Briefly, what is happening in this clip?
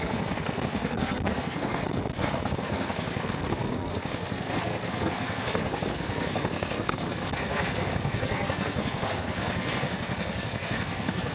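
CH-47 Chinook tandem-rotor helicopter hovering close by. Its rotors and twin turboshaft engines make a loud, steady noise with a thin high whine over it, unbroken throughout.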